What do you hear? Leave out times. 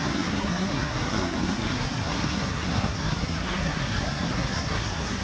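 Steady low rumble of outdoor background noise, without any distinct events.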